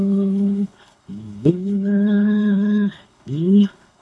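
Unaccompanied singing voice holding long notes. The first held note stops a little before a second in. After a short break the voice slides up into a second note and holds it for about a second and a half. Near the end it gives a brief upward slide.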